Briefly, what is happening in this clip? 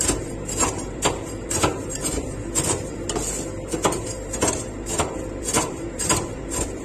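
Metal spatulas chopping crushed wheat crispies on a steel ice-cream cold plate.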